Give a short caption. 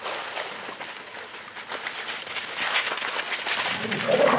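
Dogs playing on dry leaves and sand.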